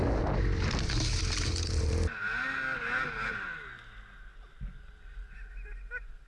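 Snowmobile engine revving hard for about two and a half seconds, then cutting back abruptly to a lower, wavering note whose pitch falls away as the revs drop.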